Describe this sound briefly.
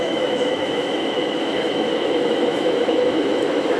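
Madrid Metro Line 9 train running, heard from inside the carriage as it pulls out past the platform and into the tunnel.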